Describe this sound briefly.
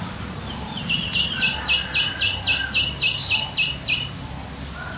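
Outdoor bird ambience.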